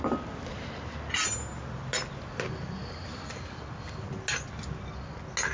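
A metal spoon stirring soup in a clay pot, knocking and clinking against the pot in about eight separate sharp strikes a second or so apart.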